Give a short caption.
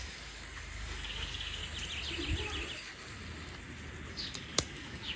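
Small songbirds chirping and trilling in short repeated phrases over a low background rumble.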